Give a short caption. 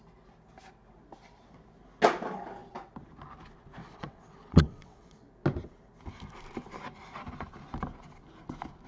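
A cardboard trading-card box being unwrapped and opened by hand: irregular knocks and taps against the box, with short stretches of rustling and tearing of its wrapping.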